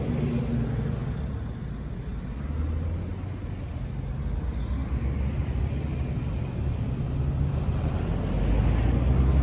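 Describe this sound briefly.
Road traffic: car, SUV and minibus engines running and passing, with tyre noise.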